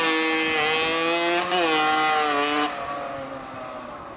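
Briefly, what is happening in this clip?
Small two-stroke dirt bike pulling away hard and revving up through the gears, the pitch climbing and falling back at each shift.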